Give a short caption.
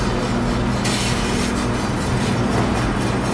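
Electric deli meat slicer running with a steady low hum as it cuts capocollo.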